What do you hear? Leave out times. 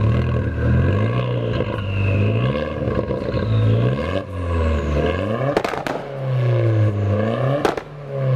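Volkswagen Golf GTI Mk4 engine free-revving, the revs climbing and dropping back over and over.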